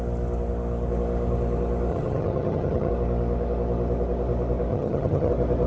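Automated people-mover tram running along its elevated guideway, heard from inside the car: a steady hum with several held tones over a low rumble. It takes on a rhythmic pulsing that grows stronger in the last couple of seconds.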